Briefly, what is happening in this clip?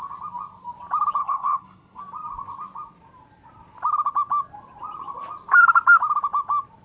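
Zebra dove cooing.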